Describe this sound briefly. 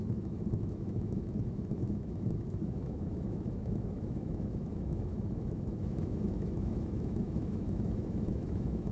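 Kinetic sound sculpture of hundreds of small DC motors rattling inside cardboard boxes, making a dense, rain-like pattering rumble.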